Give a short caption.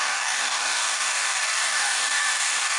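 Handheld hot-air blower running steadily, a rushing airflow with a thin motor whine and a low hum, heating and curing the heat-cure filler compound in a leather tear.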